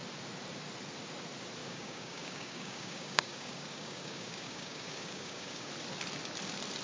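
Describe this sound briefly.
Steady rushing noise of floodwater flowing fast, an even hiss with no rhythm.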